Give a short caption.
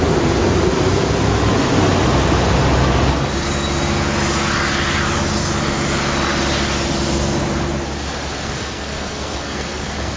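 Vehicle engines and traffic, with a steady low engine hum, changing abruptly several times.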